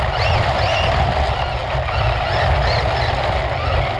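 Electric RC car driving over concrete, heard from a camera mounted on the car: a steady, fluttering rumble of vibration and rolling tyres mixed with motor and drivetrain noise. Short, high chirps recur over it.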